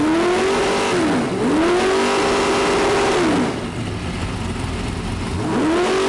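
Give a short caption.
Chevy 327 small-block V8 crate engine with a roller camshaft, running on an engine run stand.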